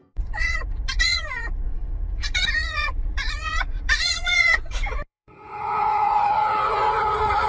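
A small white dog howling, a run of five wavering, pitch-bending howls over about five seconds. After a brief pause a steady hissing noise with a held tone fills the last few seconds.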